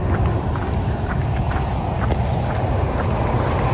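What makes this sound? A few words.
footsteps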